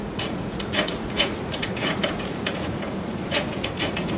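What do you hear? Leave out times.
Irregular metallic clicks, some in quick runs, from a hand tool tightening the mounting nut of a dual pivot brake caliper. The nut is being nipped up only partly, so the caliper can still swing side to side.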